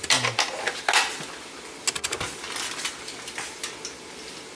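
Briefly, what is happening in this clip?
Hard plastic clicks and clatter as the prop guards and propellers of a Syma X8W quadcopter are handled and fitted on a tabletop. The clicks come irregularly, in small clusters.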